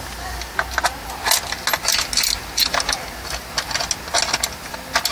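A string of sharp plastic clicks and rattles as a tablet and its plastic universal holder are handled and connected together, the loudest click about a second in.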